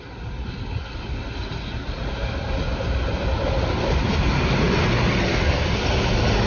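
Vintage ČSD diesel railcar pulling trailer coaches passes close by, its diesel engine running under the rumble of its wheels on the track. It grows steadily louder as it comes alongside.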